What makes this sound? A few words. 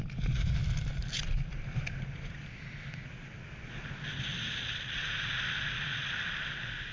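wind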